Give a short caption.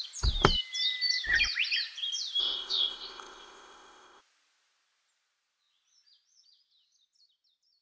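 Small birds singing.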